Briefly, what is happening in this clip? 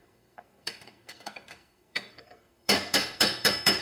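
Potato masher clinking against a glass bowl while mashing boiled potatoes.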